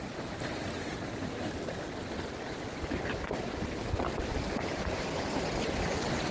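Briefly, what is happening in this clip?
Wind rushing across an open mountainside.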